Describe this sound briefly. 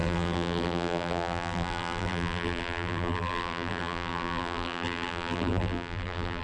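Road noise from a bicycle ridden in city traffic.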